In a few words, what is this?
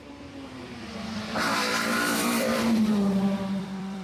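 race car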